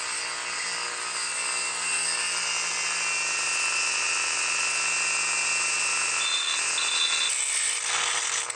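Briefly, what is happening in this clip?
Small handheld rotary tool running with an abrasive cut-off wheel, grinding through a screw held in a vise to shorten it: a steady motor whine under a harsh, high grinding hiss. It eases off briefly a few times.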